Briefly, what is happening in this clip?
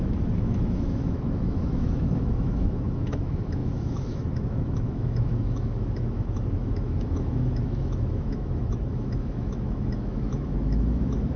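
Cabin sound of a car driving.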